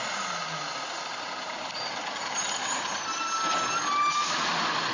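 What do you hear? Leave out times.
WhiteGMC automated side-loader garbage truck with an Amrep body working a curbside pickup. Its diesel engine revs up and down as the arm grabs, lifts and dumps a cart, with a few sharp knocks of the cart being emptied and bursts of air-brake hiss.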